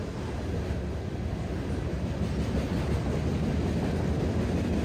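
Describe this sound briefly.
BNSF freight train rolling past.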